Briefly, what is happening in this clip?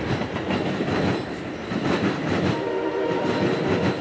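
An Amtrak Pacific Surfliner train led by an EMD F59PHI diesel locomotive passing close by. The locomotive's horn sounds a long chord.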